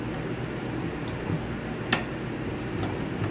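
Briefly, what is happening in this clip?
A few short, sharp plastic clicks and taps as a SATA power connector is worked onto the back of a DVD drive inside a desktop computer case, over a steady low room hum.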